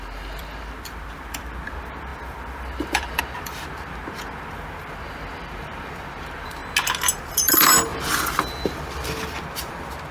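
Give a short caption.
Steel wrenches clinking and clattering on a router's collet nut and on the bench while the router bit is changed.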